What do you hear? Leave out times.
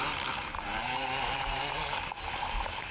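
Motocross bike engine revving hard under acceleration, its pitch rising and falling through the gears.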